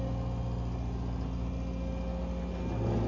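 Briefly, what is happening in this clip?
Excavator's diesel engine running steadily while it lowers a three-wheeled Cushman onto a steel dump trailer.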